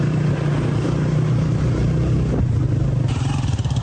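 Motorcycle engine running steadily while riding, with wind rushing over the microphone. The sound shifts a little past three seconds in.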